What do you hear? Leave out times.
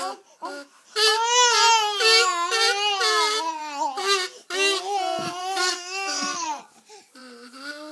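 A young child's voice, sung or hummed into a small tube held at the lips. It makes long falling sliding notes.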